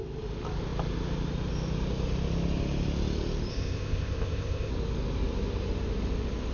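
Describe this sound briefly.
Passing road traffic, cars and a bus, with a steady low rumble.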